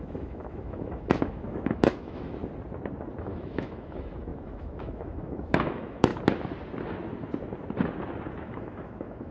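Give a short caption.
New Year's Eve fireworks going off across the city: a continuous low rumble of distant bangs with sharper, louder reports at irregular intervals.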